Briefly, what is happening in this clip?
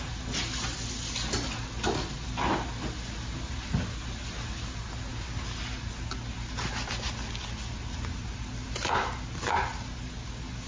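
Chef's knife cutting through an onion onto a wooden cutting board.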